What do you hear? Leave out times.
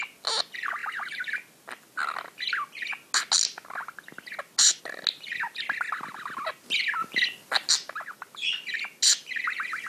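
Budgerigar warbling.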